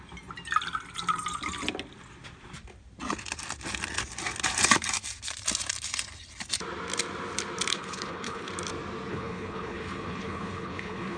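Water running from the tap of a plastic water dispenser, then packets and wrappers rustled and crinkled on a pantry shelf. A steady hum comes in about six and a half seconds in.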